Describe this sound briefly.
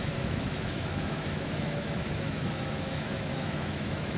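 Diesel machinery running steadily with a low drone: a Volvo EW160B wheeled excavator and an orange potato loading machine at work, with a continuous rattling hiss of starch potatoes moving through the loader.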